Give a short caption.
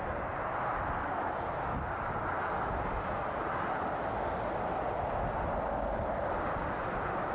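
Heavy motorway traffic: a continuous roar of tyres and engines from lorries and cars passing at speed, swelling and easing as vehicles go by.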